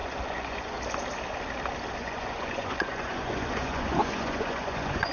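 A small woodland stream flowing steadily under a wooden footbridge, with a single sharp click about two and a half seconds in and a brief loud pitched sound near the end.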